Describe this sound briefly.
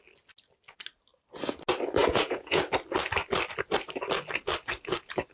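Close-miked eating sounds of thin wheat noodles in warm broth.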